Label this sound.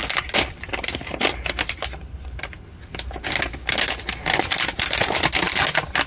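plastic packaging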